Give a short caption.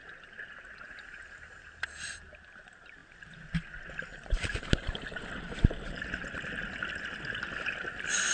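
Scuba diver breathing through a regulator underwater.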